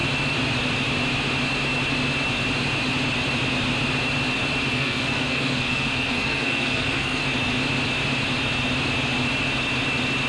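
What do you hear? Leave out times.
Small camera drone's motors and propellers running steadily while it hovers, a continuous high whine over a low hum.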